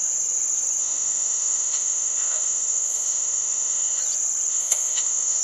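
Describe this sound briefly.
A steady, high-pitched chorus of crickets trilling without a break.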